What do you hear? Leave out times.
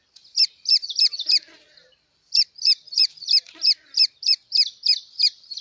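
Grey francolin chick peeping.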